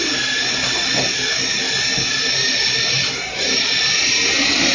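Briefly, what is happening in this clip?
Kitchen faucet running water into the sink.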